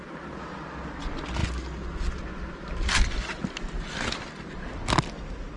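Footsteps crunching through dry fallen leaves on a dirt trail, starting about half a second in and falling roughly once a second, over a steady low rush.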